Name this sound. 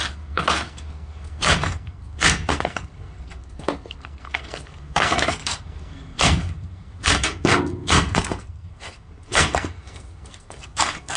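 jigsaw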